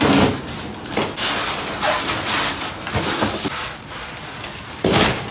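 Cardboard shipping box being torn open and handled, with rustling cardboard and crinkling plastic wrap around a styrofoam-packed stand mixer, and a louder thump about four and a half seconds in.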